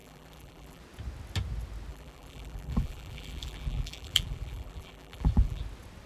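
Hand-cranked circular sock knitting machine being handled: irregular low knocks and a few sharp metallic clicks as its needles and cam parts are worked by hand, with no steady cranking rhythm.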